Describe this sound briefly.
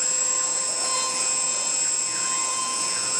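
Spindle of an ezRouter Scorpion CNC router running at speed with a steady high whine as its long bit carves a large three-dimensional workpiece, the cutting noise varying slightly as the bit moves.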